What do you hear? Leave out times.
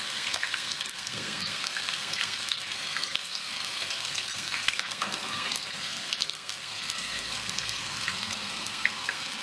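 Gram-flour-battered pumpkin blossoms deep-frying in hot oil over a medium flame.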